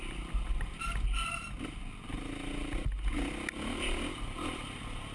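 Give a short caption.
Dirt bike engine being ridden, revving up and down with the throttle, with rattles from the bike over rough ground.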